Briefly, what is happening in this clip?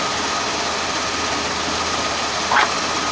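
LZZG LZ300 sand recycling machine and bucket-wheel sand washer running together: a steady mechanical din with a faint steady whine.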